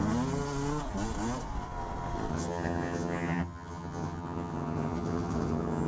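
Suzuki RM250 two-stroke dirt bike engine heard from the rider's seat, revving up and easing off repeatedly as it rides a trail, its pitch climbing in several runs during the first half and settling into a steadier run for the rest.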